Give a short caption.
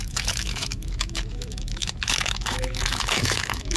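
Clear plastic wrapper of a trading-card pack crinkling and tearing as hands work it open.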